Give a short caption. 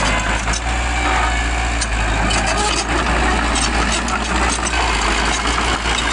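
Small crawler bulldozer's diesel engine running steadily under load as the blade pushes soil and burnt brush.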